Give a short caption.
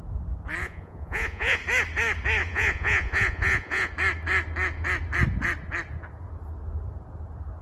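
Live hen decoy duck giving an 'osadka', the landing call meant to bring a circling drake down: one call.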